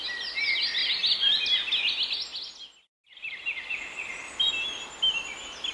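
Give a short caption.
Songbirds singing: an almost unbroken run of high chirps and rapid trills.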